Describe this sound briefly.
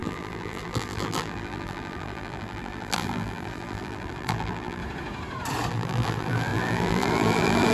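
Front-loading garbage truck idling, with clattering knocks as carts and boxes are emptied into its front-mounted container.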